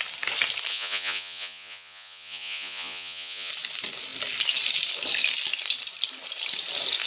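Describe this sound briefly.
Katla fish steaks sizzling and crackling in hot mustard oil in a kadai, with a steel spatula clicking against the pan as the fried pieces are lifted out.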